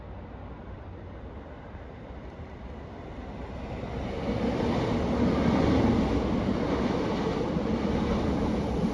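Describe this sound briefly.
Northern Class 150 diesel multiple unit passing.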